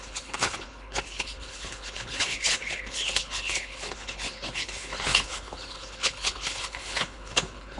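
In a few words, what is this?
paper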